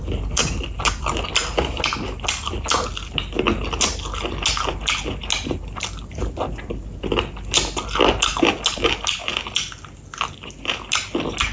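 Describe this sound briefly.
Close-miked eating of spicy chicken feet in gravy: biting and chewing, with many sharp, irregular crunching clicks from the skin and cartilage.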